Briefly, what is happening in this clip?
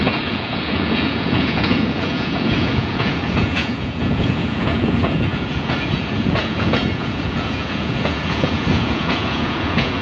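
Passenger train running along the track, heard from the carriage window: a steady rumble and rush with scattered clicks of the wheels over the rail joints.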